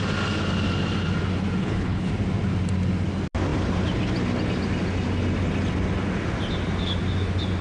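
Outdoor city ambience dominated by a steady low hum, with faint high chirps in the second half. The sound cuts out for a split second about three and a half seconds in.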